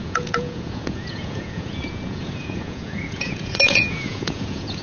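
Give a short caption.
Pine-log campfire crackling.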